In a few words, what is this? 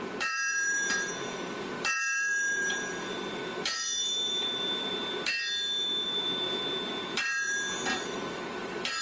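hammer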